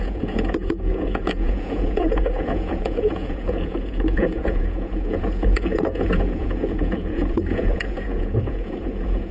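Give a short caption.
Choppy water slapping and splashing against a small boat's hull in irregular sharp hits, over a steady wash of wind and water.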